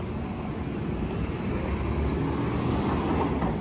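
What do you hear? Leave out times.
Street traffic: a steady low rumble of vehicles.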